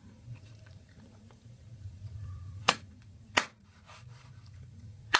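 Large kitchen knife chopping through raw chicken onto a wooden cutting board: three sharp chops, about three seconds in, half a second later, and near the end, over a steady low hum.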